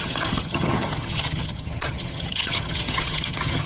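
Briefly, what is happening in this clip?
Hands crushing and crumbling dyed gym chalk blocks and reforms: irregular soft crunches and crackles as the chalk breaks into powder.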